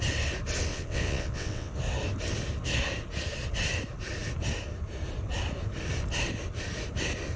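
A cyclist panting hard at full effort: fast, rhythmic breaths, about two to three a second, over a steady low rumble.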